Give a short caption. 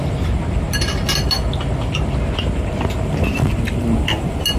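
Metal ladle clinking and scraping against an aluminium cooking pot and a ceramic bowl while soup is served, in scattered sharp clinks over a low steady hum.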